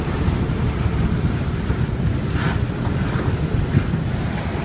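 Strong wind buffeting the microphone on a sailboat under way, over the steady rush of water along the hull. A few splashes of spray come through about halfway in.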